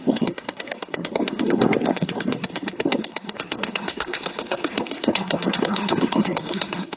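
A small engine running with a rapid, even ticking beat that grows louder through the middle and drops away sharply near the end, along with scraping of dry soil being dug by hand.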